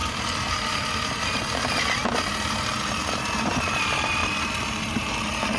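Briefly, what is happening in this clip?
Recorded motorcycle engine sound, running with rising and falling revs.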